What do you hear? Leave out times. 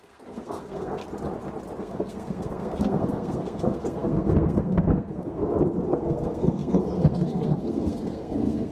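Steady rain falling.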